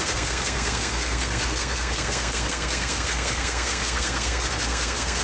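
Salt-and-pepper rub shaken from a shaker bottle onto a brisket: the granules rattle in the bottle and patter onto the meat in a quick, steady rhythm, about six shakes a second.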